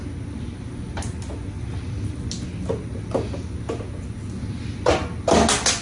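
A window screen is handled with a few light clicks, then drops out of its window frame and clatters onto the ground in a quick cluster of loud rattling knocks about four and a half seconds in.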